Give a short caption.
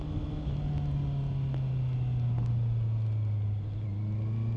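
Honda CB650R's inline-four engine on the move.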